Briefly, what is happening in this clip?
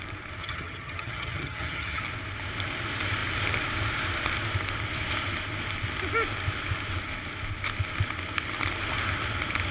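Wind rushing over a helmet-mounted action camera while riding downhill, with the hiss and scrape of edges sliding on packed snow and a few small bumps along the way.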